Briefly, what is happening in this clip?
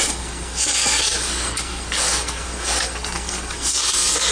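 People slurping glass noodles from a beef bulgogi hot pot in several hissy slurps.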